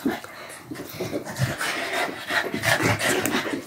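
French bulldog breathing hard as it wrestles and tugs at a toy, with faint irregular scuffling of bodies and clothes on carpet.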